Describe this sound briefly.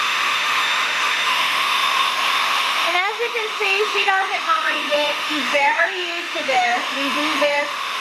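Conair 1875 handheld hair dryer blowing steadily on its cool-shot setting.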